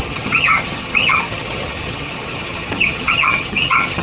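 Marker squeaking on a glass lightboard while numbers are written: a run of short squeaks about half a second to one and a half seconds in, and another run from about three seconds in.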